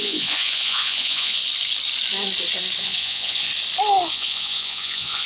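Fish pieces frying in hot oil in an iron kadai: a steady sizzling hiss. A brief call cuts in about three and a half seconds in.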